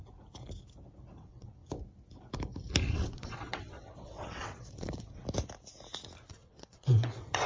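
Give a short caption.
Handling noise: fingers rubbing and scraping close to the microphone, with irregular clicks and knocks as a USB-C-to-HDMI adapter and its cable are handled.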